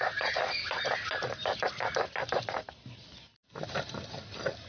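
Stone roller rocked over a flat grinding stone (sil-nora), crushing garlic and ginger into paste: a quick run of crunching knocks, about five a second, which stops about three seconds in, followed by fainter scraping after a short break.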